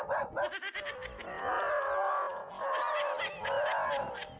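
Dog yelping and squealing in fright at a fake tiger, a rapid string of high, wavering cries.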